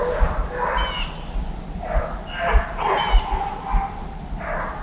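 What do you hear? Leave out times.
A pack of beagles baying, many short overlapping howls and yelps without a break: hounds giving tongue as they run a rabbit's scent trail.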